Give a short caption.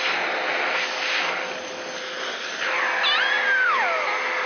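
Vacuum cleaner running with its hose nozzle held to a toddler's hair: a steady whine under rushing air that swells and fades a few times.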